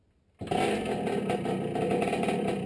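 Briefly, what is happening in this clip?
1978 Yamaha YZ250E 250 cc two-stroke single being kick-started: three separate thumps from the kick-start strokes.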